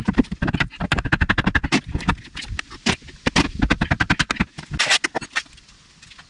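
Hand tools knocking and tapping rapidly and irregularly, several knocks a second, as a panel is worked loose from the vehicle's interior; the knocking thins out about five and a half seconds in.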